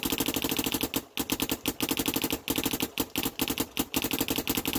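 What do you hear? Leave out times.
Planet Eclipse Etha 2 electro-pneumatic paintball marker firing on compressed air in long rapid-fire strings, a fast stream of sharp pops.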